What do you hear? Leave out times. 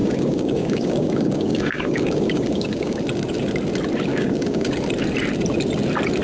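Underwater ambience of a steady watery rush.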